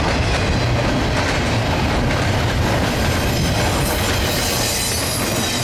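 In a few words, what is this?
freight train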